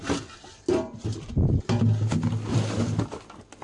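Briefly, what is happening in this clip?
Clattering knocks and scrapes of tins, boxes and other household clutter being pulled aside and shifted by hand, in a run of uneven bangs.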